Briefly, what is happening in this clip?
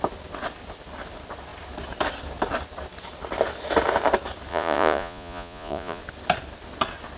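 Close-up eating sounds: instant noodles slurped and chewed.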